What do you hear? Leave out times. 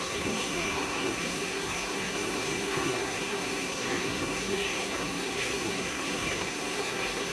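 Steady electrical hum made of several held tones, with faint scattered background noises and no clear bird calls.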